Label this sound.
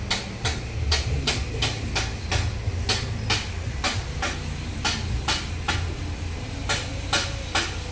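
machine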